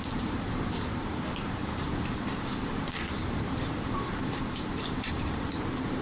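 Close-miked mouth sounds of eating rice and chicken curry by hand: wet chewing with scattered sharp clicks and smacks, over a steady low background hum.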